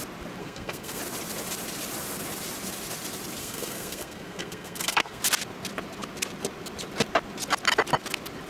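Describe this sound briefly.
Handling noises of plastic cling film pulled from its box and crinkled over a plate of sliced sweet potato.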